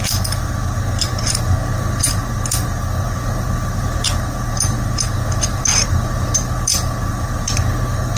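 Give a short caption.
The metal pieces of a small diamond-shaped puzzle click against each other as they are turned and fitted together by hand. The clicks are sharp, scattered and irregular, some coming in quick clusters.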